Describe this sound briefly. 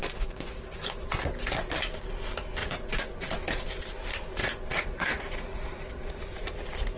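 A deck of tarot cards being shuffled by hand: a quick run of soft card slaps and flicks.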